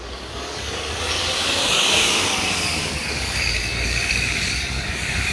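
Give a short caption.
Wind buffeting the microphone in a steady low rumble.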